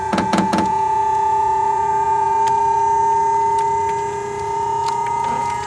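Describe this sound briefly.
The Wood-Mizer sawmill's hydraulic system running with a steady whine while the hydraulic arms move the cedar log on the bed.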